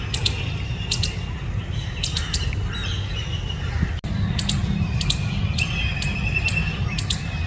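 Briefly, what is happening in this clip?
Squirrel calling: a running series of sharp, clicking chips scattered throughout, mixed with short high-pitched chirps and whistled slides, over a steady low rumble.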